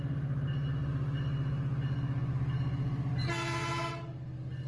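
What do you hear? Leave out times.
Metrolink MP36PH-3C diesel locomotive, with its 16-cylinder two-stroke EMD prime mover, approaching with a passenger train: a low engine drone grows steadily louder.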